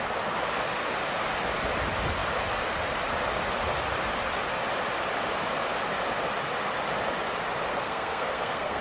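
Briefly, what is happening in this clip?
Steady rushing of a shallow river running over stones.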